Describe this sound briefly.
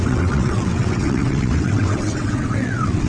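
A large group of motorcycles running past in a steady, loud low rumble.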